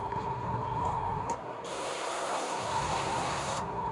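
Airbrush spraying acrylic paint onto a crankbait, a hiss that cuts in and out as the trigger is worked: it stops just after the start and sprays again for about two seconds in the middle. A low steady hum runs underneath.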